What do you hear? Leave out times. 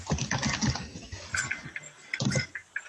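Computer keyboard typing.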